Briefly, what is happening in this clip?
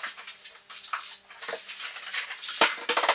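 Quick irregular knocks, taps and clatter of hands and tools working timber skirting board against a wall.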